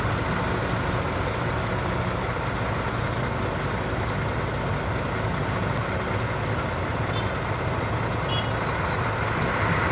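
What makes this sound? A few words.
diesel engine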